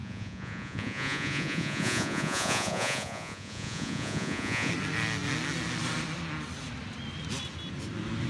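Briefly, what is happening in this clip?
Motocross dirt bike engines racing past, revving hard and falling away again and again as riders work the throttle and shift, with several bikes heard over one another. The engine note drops out briefly a few times where the throttle is chopped.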